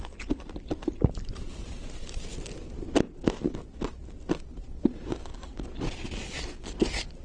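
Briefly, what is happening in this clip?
Close-miked crunching and chewing of crumbly, frosty ice, with a metal spoon scraping and scooping through the powdery frozen mass in a glass dish several times.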